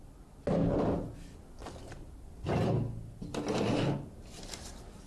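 Parts being handled on a tabletop: a sudden thunk just under a second in, then softer scraping and rustling around three and four seconds in as the coiled air hose and relay are picked up.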